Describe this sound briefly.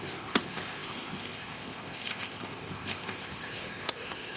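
Steady road traffic running past.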